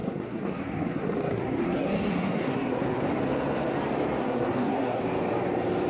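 Busy street traffic: the engines of motor tricycles and other vehicles running close by, as a continuous loud noise.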